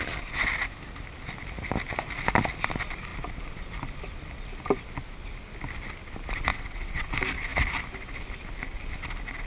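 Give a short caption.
Action-camera handling noise: muffled rubbing and scattered light knocks as the camera is held and moved about.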